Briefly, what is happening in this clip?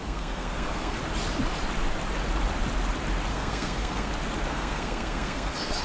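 Outdoor ambience: a steady rushing noise.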